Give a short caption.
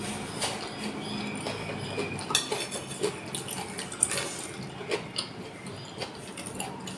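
Close-up eating sounds of a person eating nasi pecel: chewing and wet mouth sounds, with a metal spoon and fork clinking and scraping on a plate. Many short sharp clicks are scattered throughout.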